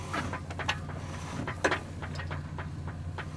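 Boat engine running at a steady low hum, with a few short knocks from the deck gear.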